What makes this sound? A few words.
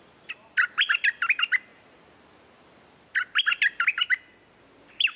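bulbul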